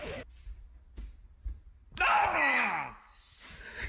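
A person's loud cry about two seconds in, its pitch sliding steeply down, after a quieter stretch with a few faint clicks.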